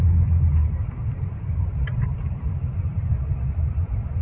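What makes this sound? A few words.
vehicle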